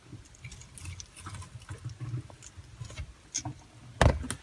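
A tenrec chewing mealworms: faint, scattered small crunches and clicks. A single loud thump about four seconds in.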